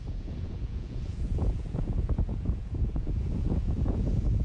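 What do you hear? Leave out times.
Strong wind buffeting the microphone over surf breaking on a rocky shore.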